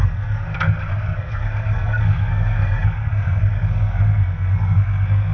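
Motorcycle engine running while the bike rides along, a steady low rumble with wind and road noise on the bike-mounted microphone. A single sharp click sounds about half a second in.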